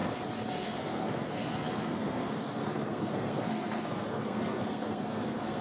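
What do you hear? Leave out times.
Small fishing boat running steadily at speed, its motor humming under the rush of water and spray along the hull, with wind buffeting the microphone now and then.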